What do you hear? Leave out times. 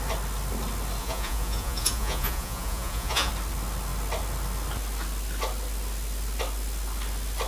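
Small steel clamps and screws clicking lightly against a lathe fixture as they are fitted and tightened by hand: a few scattered faint ticks over a steady low hum.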